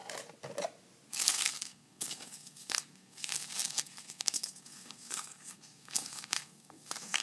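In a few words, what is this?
packet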